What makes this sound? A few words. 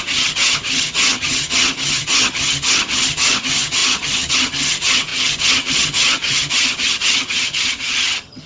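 sandpaper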